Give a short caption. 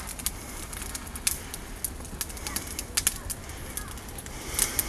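Fire in a metal fire pit crackling, with sharp pops scattered throughout.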